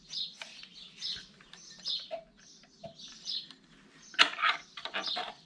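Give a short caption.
Small birds chirping and twittering throughout.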